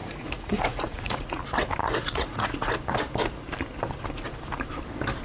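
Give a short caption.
Eating sounds of a salad-style burrito bowl: chewing with small crunches, and a plastic fork clicking and scraping in the bowl.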